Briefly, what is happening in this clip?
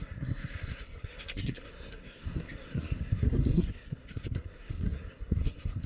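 A flock of gulls on the water calling, many short overlapping squawks and cries.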